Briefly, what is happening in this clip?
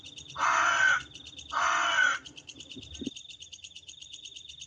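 Crows cawing.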